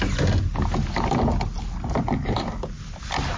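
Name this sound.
knocking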